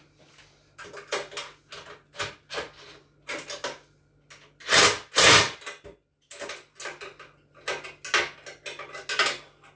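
Metal parts and hardware clinking and clattering as a chicken plucker is assembled by hand: a string of short knocks and clicks, with two louder, longer noises a little past halfway.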